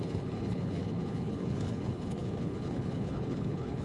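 Embraer 195 airliner's GE CF34-10E turbofans and airflow heard inside the cabin during the climb after takeoff: a steady, deep, dense noise with a faint thin tone held above it.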